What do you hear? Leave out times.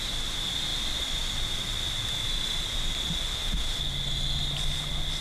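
Steady high-pitched insect chorus of crickets calling without a break over a low rumble.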